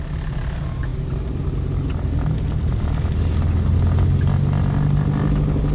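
Car engine and tyre noise heard from inside the cabin while driving: a steady low hum, a little stronger for a couple of seconds after the middle.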